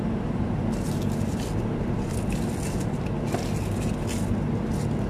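Steady low hum of kitchen equipment, with soft scattered rustles and light ticks from gloved hands laying fillings onto nori sheets for sushi rolls.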